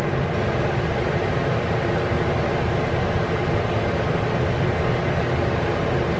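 Steady whirring hum of a running fan, even and unbroken.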